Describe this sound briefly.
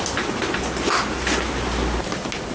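Handling noises from clasp purses being inspected.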